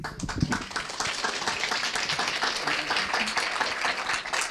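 Audience applauding: steady, dense clapping, with a few low knocks in the first second.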